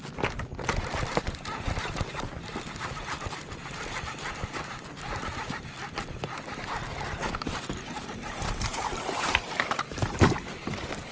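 A bass being fought and brought in beside a fishing kayak: a fishing reel being cranked with dense clicking, and the hooked fish splashing at the surface. Near the end there is a sharp knock, the loudest sound.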